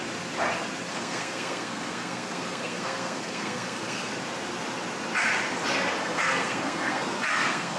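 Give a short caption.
Steady low room hum with scattered short knocks.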